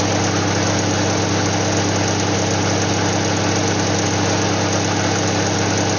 20x12x29 - Microwave Perc 01
The sound of opening microwave door, putting a cup into the microwave, turning it on, beeping when finished, opening door, then removing cup and then closing door